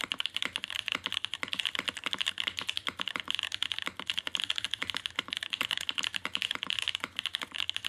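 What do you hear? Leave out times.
Fast, continuous typing on a CKC Aksara 60 custom mechanical keyboard with lubed Pewter light-tactile switches, a top-mounted aluminium plate and GMK keycaps, keystrokes following one another in quick succession.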